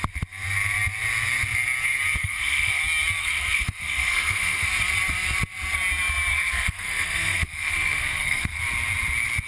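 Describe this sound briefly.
Racing kart's two-stroke engine heard from on board, its pitch climbing and dropping again and again as it accelerates and slows through a lap.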